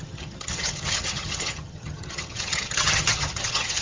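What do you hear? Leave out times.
Thin clear plastic shower cap crinkled and rubbed between the fingers.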